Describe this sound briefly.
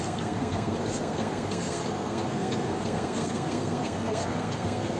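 Pen drawing short straight lines on paper along a metal ruler: faint, intermittent scratchy strokes.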